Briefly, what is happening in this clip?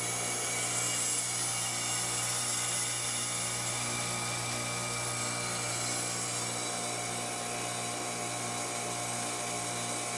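Trane XL14 heat pump's scroll compressor running in defrost (cooling mode) with the outdoor fan off: a steady hum over a broad hiss.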